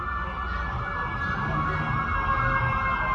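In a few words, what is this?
tone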